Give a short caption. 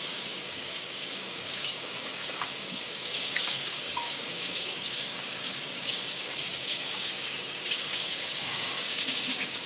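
Kitchen sink faucet running steadily onto wet hair and into the sink while hair is rinsed by hand.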